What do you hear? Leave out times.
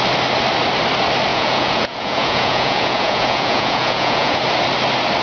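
Water pouring over a low concrete weir in a wide waterfall: a steady rush of falling and churning water.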